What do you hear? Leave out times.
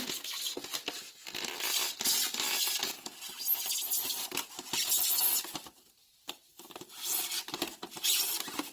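Utility knife blade sawing through an expanded polystyrene foam cooler lid: a scratchy, squeaky rasping in uneven strokes as the blade is drawn along the cut, with a few short pauses.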